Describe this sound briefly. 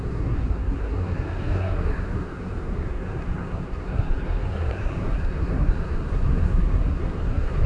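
Steady low rumble of a vehicle moving through street traffic, with engine and road noise and motorcycles riding close alongside.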